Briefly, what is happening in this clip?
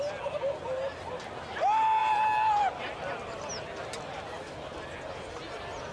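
Open-air racetrack ambience with distant, indistinct voices.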